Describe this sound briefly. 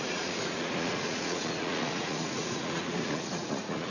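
Freight cars of a CN train rolling past close by: a steady rattle and rumble of steel wheels on rail, with regular clicks over the rail joints.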